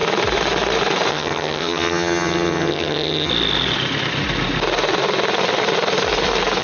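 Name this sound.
car engine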